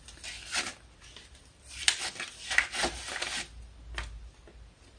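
US dollar bills rustling and flicking as they are handled and sorted by hand. The rustling comes in a short spell about half a second in and a longer, louder one from about two to three and a half seconds in.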